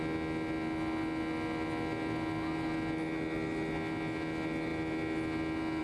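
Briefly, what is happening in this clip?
Boeing 737-800's CFM56-7B turbofan engines running at climb power, heard from inside the cabin beside the wing: a loud, steady drone with several steady humming tones that do not change.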